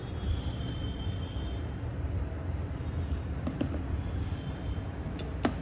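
A few sharp clicks and taps of metal heating-platform plates being handled and set down on a table, the loudest just before the end, over a steady low background rumble.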